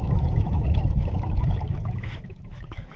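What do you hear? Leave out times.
Scuba regulator breathing heard underwater: long bubbling exhalations that swell and fade.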